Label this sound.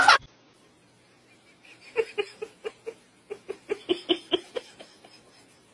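laughter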